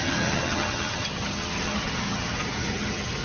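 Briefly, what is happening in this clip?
Beef burger patties sizzling on a hot flat-top griddle.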